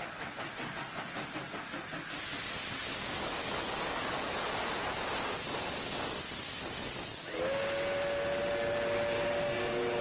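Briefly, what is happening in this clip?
NSW 59 class steam locomotive 5917 working hard with a loud hiss of steam.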